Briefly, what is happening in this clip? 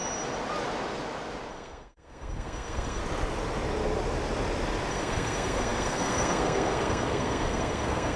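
Class 14 diesel-hydraulic locomotives running, heard in three stretches joined by two abrupt cuts. The last and loudest stretch has a steady whine over the engine noise.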